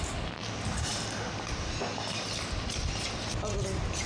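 A metal spoon stirring thick semolina and buttermilk batter in a stainless steel bowl, with a few scattered light clicks of the spoon against the steel.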